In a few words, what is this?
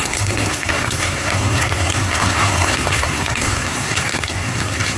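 frying steak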